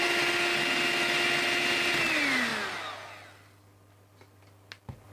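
Electric hand mixer beating egg yolks and sugar at medium speed, a steady motor whine. About two and a half seconds in it is switched off and winds down, falling in pitch until it stops; a couple of faint clicks follow.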